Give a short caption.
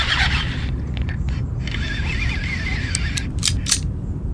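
Shimano Curado baitcasting reel being cranked to retrieve a squarebill crankbait.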